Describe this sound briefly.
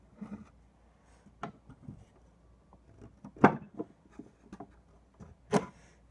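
Small hammer striking a wooden piece: a few separate knocks.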